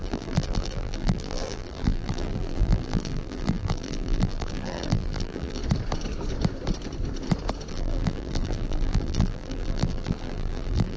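Mountain bike rolling along a snowy dirt trail: steady tyre and wind noise with sharp clicks from the bike repeating fairly evenly, a little more than once a second.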